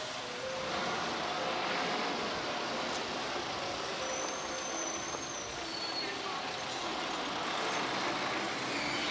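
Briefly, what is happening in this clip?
Outdoor street ambience: motor traffic passing, the level swelling and easing as vehicles go by, with indistinct voices mixed in.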